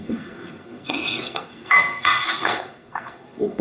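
A spoon clinking against a stainless steel mixer-grinder jar: a quick run of four or so sharp, ringing clinks about two seconds in, after a softer scrape.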